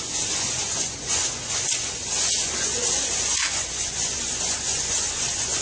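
Layers of plastic wrap stretched across a doorway crinkling and crackling as someone pushes and tears at them, with a couple of sharper pops about one and a half and three and a half seconds in.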